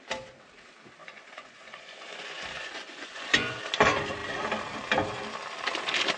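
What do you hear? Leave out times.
Slices of Canadian bacon sizzling in a hot nonstick frying pan beside scrambled eggs and cheese.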